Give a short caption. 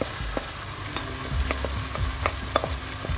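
Butter chicken gravy and chicken pieces sizzling in a nonstick frying pan while a wooden spatula scrapes the sauce out of a bowl and stirs it, with scattered light taps of the spatula throughout.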